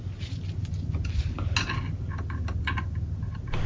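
Light, scattered metal clicks and clinks of a screwdriver and wrench against the steel selector rods and grub screws of a Volvo M40 gearbox, over a steady low hum.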